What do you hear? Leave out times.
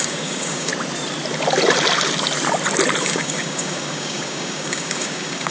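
Light water sloshing and trickling around a plastic kayak hull, with a few sharp clicks and knocks of gear on the boat.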